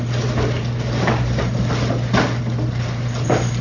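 Paper and plastic packaging rustling and crinkling as it is pulled off a handbag, with a few sharper crackles about a second apart.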